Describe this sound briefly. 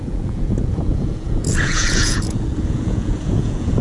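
A boat's engine running steadily at speed.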